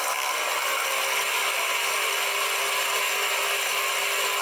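Pillar drill running with a 3 mm tapping drill cutting into a metal locomotive cylinder block. The motor whine and cutting noise are loud and steady.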